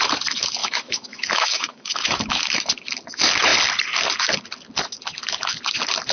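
Foil wrapper of a jumbo trading-card pack crinkling and tearing as it is ripped open by hand, in a dense run of irregular crackles.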